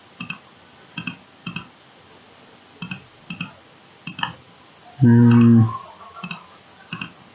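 Sparse, irregular clicks from operating a computer, about a dozen and often in pairs, while a font-size value is edited in the browser's developer tools. A brief hummed voice sound comes about four and a half seconds in.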